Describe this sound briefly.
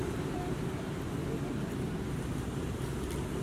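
Steady low outdoor rumble, with a couple of faint short squeaks.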